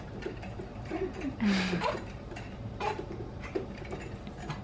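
Baby doorway jumper giving a quick, rhythmic run of small squeaky ticks as the baby bounces in it, with one brief louder noise about two seconds in.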